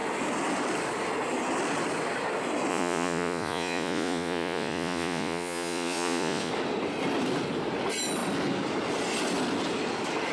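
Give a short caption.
CSX double-stack intermodal freight train rolling past at speed: a steady loud rumble of the well cars with the wheels clacking over the rail joints again and again.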